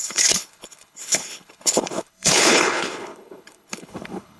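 Maverick 88 pump-action shotgun firing a flare round: a single shot about two and a half seconds in, with a short fading tail. A shorter sharp crack follows near the end.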